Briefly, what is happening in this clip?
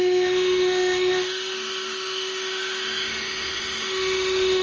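Dremel rotary tool with an engraving bit running at a steady high whine, engraving letters into weathered wood; its loudness swells and eases in spells as the bit cuts.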